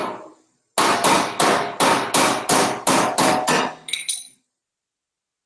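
Body hammer striking the sheet-metal rear body panel of a Daihatsu Hijet micro truck: one blow, then a run of about ten quick ringing blows at roughly three a second, ending in a few lighter taps.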